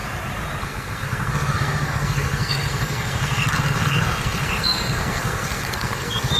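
Motorcycle engines running at low revs, a faint low hum that grows louder near the end as the bikes approach.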